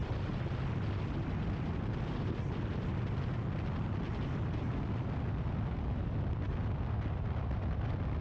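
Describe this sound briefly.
Heavy wind noise buffeting the microphone of an electric motorcycle ridden at highway speed: a loud, steady whoosh with a deep low rumble.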